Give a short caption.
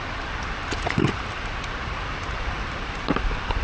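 Sparse light clicks and taps of tweezers, a flux syringe and small parts being handled over a bare circuit board while placing surface-mount components.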